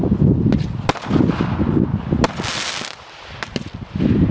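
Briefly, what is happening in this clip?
Zeus Fireworks 'Mini Gods - Athena' seven-shot firework cake firing: low thuds of shots launching and a run of sharp bangs as they burst.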